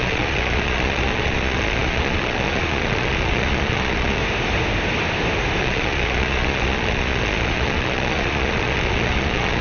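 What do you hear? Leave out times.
Water pouring from the square concrete spouts of a large fountain and falling into its pool: a steady, even rush of splashing water.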